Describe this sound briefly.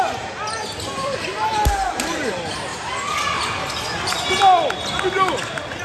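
Basketball game on a hardwood gym floor: sneakers squeaking in short squeals, a basketball bouncing, and a few sharp knocks. Voices in the hall carry underneath.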